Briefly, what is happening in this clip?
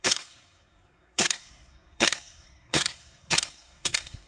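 Airsoft M16-style rifle firing single shots.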